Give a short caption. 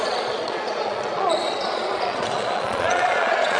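Crowd chatter and shouting in a large sports hall during a basketball game, with a basketball bouncing on the hardwood court.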